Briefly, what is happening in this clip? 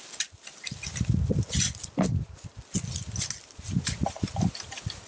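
A five-tined broadfork being worked into loose garden soil and straw mulch, giving irregular crunching and crackling as the tines are stepped in, rocked and levered back.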